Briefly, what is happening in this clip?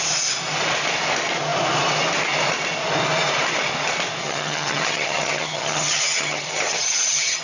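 Container freight wagons of a long train rolling past at close range, their wheels clattering over rail joints, with short high wheel squeals at times.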